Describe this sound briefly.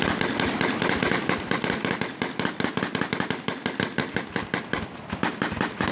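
Sustained automatic gunfire.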